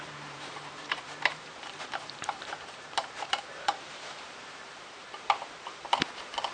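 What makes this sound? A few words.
handling noise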